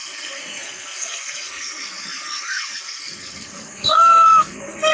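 Peacock calling: a few seconds of faint background bird chirps over a high steady hiss, then two loud, drawn-out calls, one about four seconds in and one starting near the end.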